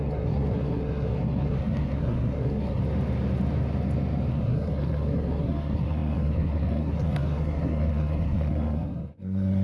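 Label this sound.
boat engine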